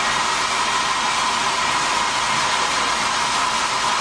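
Steady rushing hiss of steam escaping from a narrow-gauge steam locomotive's fittings while it stands.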